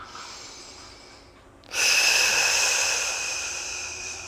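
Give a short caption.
A woman breathing slowly and deeply and audibly during a core exercise.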